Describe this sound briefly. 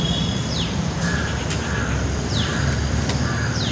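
Outdoor ambience.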